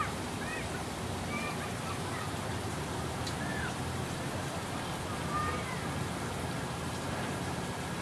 Lake Shore East Park East Water Garden From Bottom of Main Stair Case
Recorded on Zoom H4N. This is recorded at the bottom of the main staircase in Lake Shore East Park. To the right of the grand staircase are the Eastern Water Gardens and the playground. This entrance is described as the main entrance for the residents of this community. Please notice how it contrasts with the Western Water Gardens.
8 June 2017, 14:00